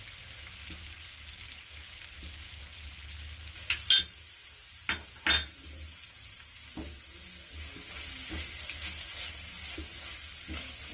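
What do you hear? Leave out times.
Prawn and ridge gourd curry sizzling steadily in a nonstick frying pan, cooked down until its oil has risen to the top.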